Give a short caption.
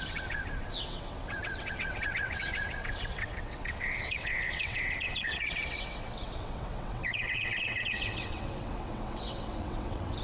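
Birds singing outdoors.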